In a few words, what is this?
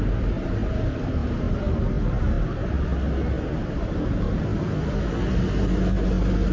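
road traffic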